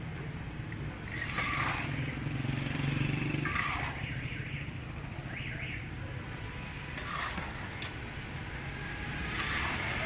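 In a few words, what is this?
wok stirring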